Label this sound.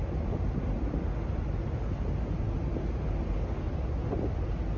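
wind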